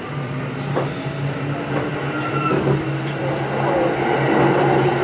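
Kintetsu 8810 series electric train heard from inside the car while running. A steady low hum sits under a motor and gear whine that slowly rises in pitch, and the wheels click over rail joints now and then. It grows louder in the second half.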